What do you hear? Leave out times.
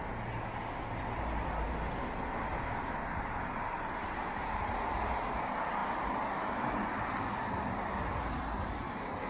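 City street traffic: cars driving past, a steady rumble of engines and tyres on the road.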